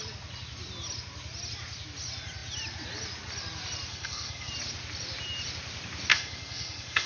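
Birds chirping continuously over a low steady hum, with three sharp clicks near the end, the first the loudest.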